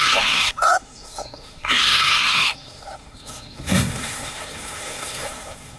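Two loud, drawn-out animal calls, each just under a second long and about two seconds apart, with a short sharp call between them. About three and a half seconds in, a sudden burst of noise trails off slowly.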